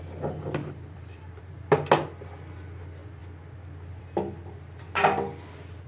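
Knocks and clatter of a metal loaf tin being turned over and set down on a hard counter to turn out a baked cake, the loudest a sharp double knock about two seconds in, with lighter knocks before and after.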